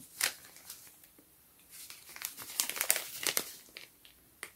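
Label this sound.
plastic bag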